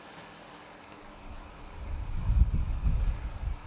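A low, uneven rumble of air or handling noise on the microphone starts about one and a half seconds in and lasts about two seconds, much louder than the rest. Under it, a few faint ticks come from small scissors snipping a soft reptile eggshell.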